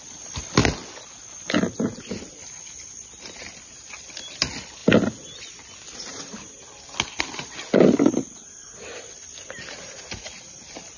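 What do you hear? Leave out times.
Pepper-plant leaves and stems rustling and knocking as small aromatic peppers (pimenta de cheiro) are picked by hand, in about five short separate bursts with a few sharp clicks between.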